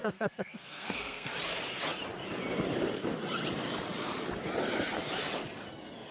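1/8-scale 6S brushless RC trucks driving over grass: a rushing noise of tyres and drivetrain that swells about a second in and eases off near the end.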